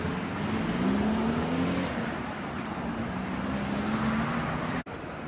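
Road traffic: a motor vehicle's engine running over a steady hiss of street noise, its pitch rising a little after about a second, then holding steady. The sound cuts out abruptly for an instant near the end.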